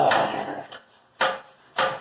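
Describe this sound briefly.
Factory muffler of a Jeep Wrangler being wrenched back and forth by hand to free it from the exhaust pipe, its clamp loosened and rubber hangers already off: an irregular run of metallic clunks and knocks, many with a brief ring, and a few longer scrapes.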